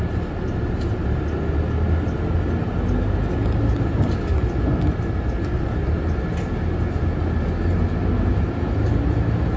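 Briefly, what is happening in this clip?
Route bus engine and road noise heard from inside the cabin: a steady low rumble with a faint steady high whine.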